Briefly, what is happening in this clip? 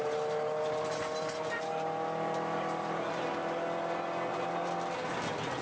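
VW Golf II GTI 16V's 1.8-litre sixteen-valve four-cylinder engine heard from inside the cabin, pulling through the gears.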